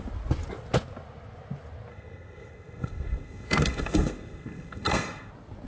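Metal latch on a wooden door: two sharp clicks a little before the four-second mark, then a short scraping sound about a second later as the door is pushed open. A few faint clicks come earlier.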